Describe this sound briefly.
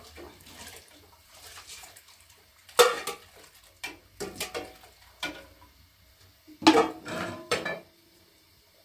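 Aluminium pots, lids and cups clanking and clinking as they are handled and set down: a string of separate knocks, each with a short metallic ring.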